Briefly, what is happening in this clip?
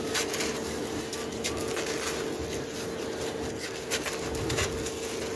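Dry sand-cement chunks crumbled and crushed by hand into a tub: gritty crunching and trickling grains with scattered crackles, over a steady faint hum.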